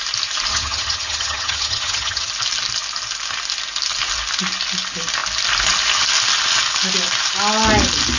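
Olive oil and pesto sizzling in a nonstick pan as cooked fusilli pasta is tipped in, with soft knocks of the pasta landing. The sizzle grows louder about two-thirds of the way through.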